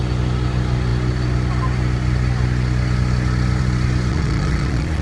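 An engine running steadily at idle, a constant low hum that doesn't rise or fall.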